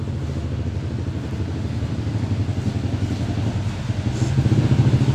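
A motor running steadily with a low hum and a fast, even flutter, getting louder about four and a half seconds in.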